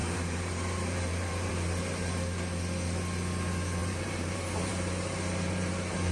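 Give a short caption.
Komatsu PC200 hydraulic excavator's diesel engine running steadily under working load as the machine digs and moves mud, a continuous low drone.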